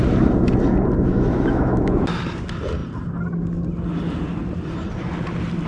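A motorboat engine drones steadily, mixed with wind noise on the microphone. It drops in level about two seconds in, then carries on more quietly.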